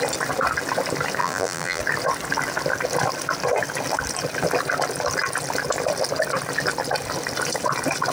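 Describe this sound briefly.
Pot of soup stock boiling: faint, irregular bubbling with small pops throughout.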